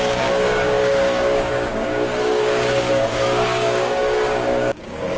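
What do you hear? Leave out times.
Gas backpack leaf blower engine running at high throttle, with the blast of air loud and steady. Its pitch drops and sweeps back up a few times as the throttle is let off and opened again.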